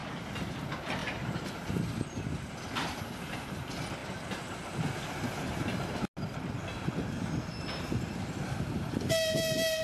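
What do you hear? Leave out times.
TEM18DM diesel shunting locomotive and freight wagons rolling past, a steady low rumble with wheel and coupling clatter.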